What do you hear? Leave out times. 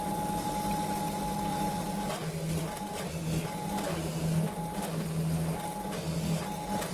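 Benchtop drill press running with a steady motor hum as its bit is fed into a wooden board again and again, drilling a row of holes. The cutting noise and hum come and go with each hole.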